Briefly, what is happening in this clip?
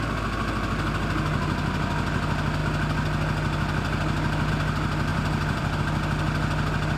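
Ford 7.3 Powerstroke V8 turbo diesel starting.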